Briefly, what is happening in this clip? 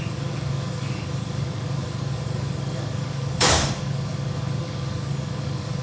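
Steady low mechanical hum of machinery.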